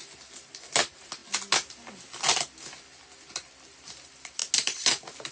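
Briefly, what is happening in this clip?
Plastic mailer pouch and bubble-wrap packaging crinkling and rustling as it is handled, in a string of sharp, irregular crackles.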